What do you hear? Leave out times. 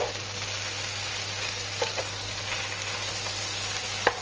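Spinach and egg stir-frying in a hot wok: a steady oil sizzle, with a wooden spatula scraping and tossing the leaves and knocking now and then against the pan.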